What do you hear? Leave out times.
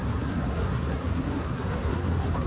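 Honeybees from a swarm buzzing in a steady hum, with a low rumble underneath.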